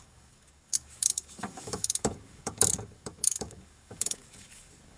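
Ratchet wrench clicking in short, irregular runs for about three and a half seconds, then stopping, as it turns a new spark plug down into the cylinder head on an extension and spark plug socket.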